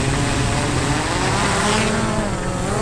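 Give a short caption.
Quadcopter drone's propellers whining as it hovers close by, the pitch rising and falling as the motors adjust, over a steady low rumble.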